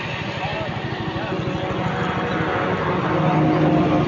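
Roadside traffic: vehicles running past on a road, with an engine hum growing louder in the second half as a vehicle approaches. Voices murmur in the background.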